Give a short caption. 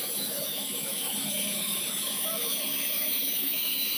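HDPE pipe extrusion line running: steady machine hum and motor noise.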